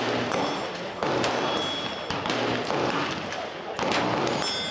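Gunshots on a busy shooting range: several sharp reports about a second or more apart, over a steady background of noise and indistinct voices.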